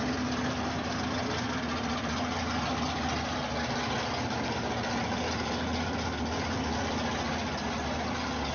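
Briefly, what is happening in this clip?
Modified V8 muscle car engines idling with a steady low note, one car after another.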